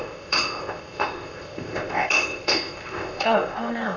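Metal fork clinking against a ceramic bowl while stirring and mashing brown sugar and cinnamon, in a handful of sharp, irregular clinks.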